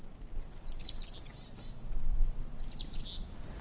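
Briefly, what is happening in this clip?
Small birds chirping and calling in short, scattered phrases, some as rapid runs of high repeated notes, over a steady low rumble of wind.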